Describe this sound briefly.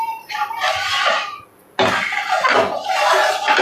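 A metal ladle scraping and swishing round a stainless steel pan, stirring a thin urad dal batter continuously over the heat so it cooks without lumps.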